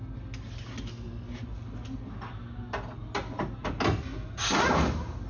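A few clicks and knocks of metal handling, then a pneumatic air ratchet on a shop air line runs in one short burst of just under a second, spinning out a bolt while the truck's front bumper is being removed.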